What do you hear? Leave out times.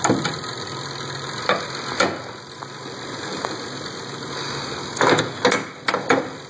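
Small metal clicks and clinks of hands handling a wrench and adjusting a steel stopper on a piston wrist-pin fixture: a few scattered taps.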